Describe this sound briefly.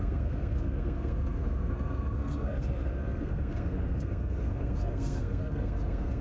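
Car in motion heard from inside the cabin: a loud, steady low rumble of engine and road noise.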